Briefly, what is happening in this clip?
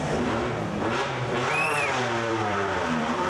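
Toyota Corolla Levin TE27 rally car's engine revving hard on a stage.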